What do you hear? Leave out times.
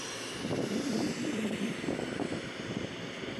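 Spinning reel's drag slipping with a steady high-pitched buzz as line pays out under a running fish.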